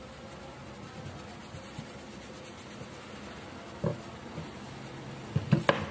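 A few light knocks as a roll of packing tape is bumped and set down on a sheet of cardboard: one about halfway, then a quick run of three louder ones near the end, over a faint steady hiss.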